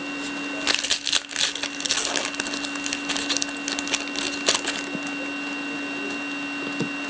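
A foil trading-card pack crinkling and tearing as it is ripped open by hand: a run of crackling rustles for about four seconds, starting about half a second in, then dying down.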